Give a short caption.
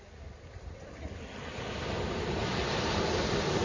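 Ocean surf washing onto a sandy beach.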